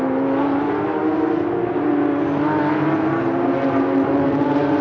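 Porsche GT3 Cup race car's flat-six engine at speed. Its note dips sharply right at the start, then climbs slowly and steadily as the car accelerates.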